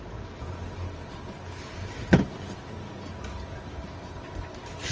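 Hands and a pencil working on a craft sign board: a sharp knock about two seconds in and another shorter one near the end, over a steady low hum.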